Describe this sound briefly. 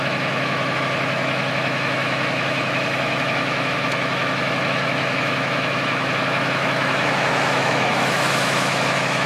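1988 Mack MS300T cab-over mid-liner's diesel engine idling steadily.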